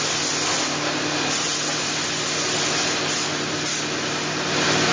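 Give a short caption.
Paint spray gun hissing steadily as it lays red paint onto a car's body panel, with a steady hum underneath.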